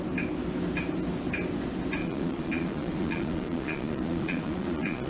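Clock ticking evenly, a little under two ticks a second, over a low steady hum.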